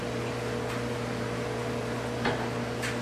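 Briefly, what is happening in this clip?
Aluminum soft-plastic hand injectors handled against glass measuring cups and their metal stand as they are filled and set upright. A few short, sharp clicks and knocks come over a steady low mechanical hum.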